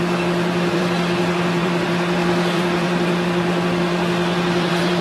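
Steady low electrical hum from a small motor or appliance, one even pitch with an overtone, over a faint hiss of room noise.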